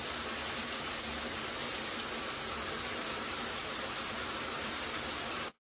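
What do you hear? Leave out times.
Shower spray running steadily, an even rushing hiss of water.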